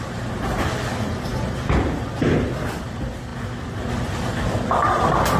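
Bowling ball rolling down a wooden lane with a low rumble, then hitting the pins: two sharp crashes about one and a half seconds in.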